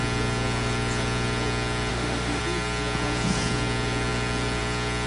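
Steady electrical mains hum with a buzz, a low tone and its many overtones held constant under the audio. Nothing else stands out above it.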